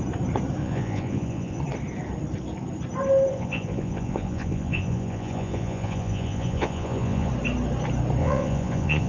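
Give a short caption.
Small wet clicks and smacks of a man chewing and eating with his fingers from a plate. An insect chirps in short rapid trills in the background.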